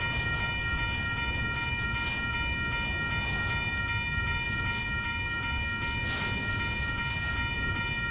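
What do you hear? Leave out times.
Double-stack intermodal well cars rolling past on the rails: a steady low rumble of wheels on track, with a continuous high-pitched whine held over it the whole time and a few faint clacks.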